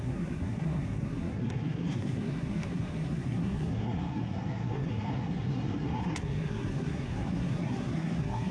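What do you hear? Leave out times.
Boeing 767-300 jet engine running at idle, a steady low rumble with a hum, muffled by the terminal window glass.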